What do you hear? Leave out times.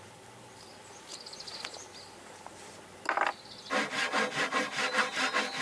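Hand saw cutting wood in runs of quick, even back-and-forth strokes, with pauses between the runs.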